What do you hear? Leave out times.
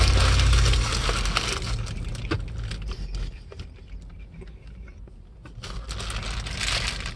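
A person biting into and chewing a burger close to the microphone, with the paper wrapper rustling and crinkling in the hand.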